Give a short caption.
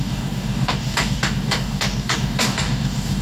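A heavy-equipment diesel engine running at low speed.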